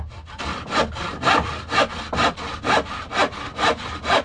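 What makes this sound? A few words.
scraping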